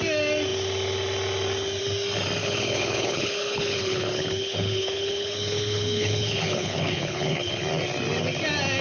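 White electric hand mixer running steadily, its beaters whisking butter icing of butter and icing sugar in a bowl. The motor's whine holds one steady pitch that wavers slightly as the load on the beaters changes.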